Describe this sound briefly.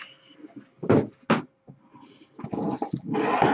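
Foil-wrapped trading card boxes being slid out of a cardboard shipping case and stacked on a desk: irregular rustling and scraping of cardboard and wrapping, with short knocks as the boxes are set down.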